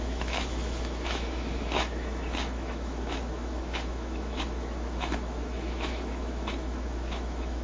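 A person chewing a bite of raw, juicy red pepper: a crisp crunch about every two-thirds of a second, in an even rhythm.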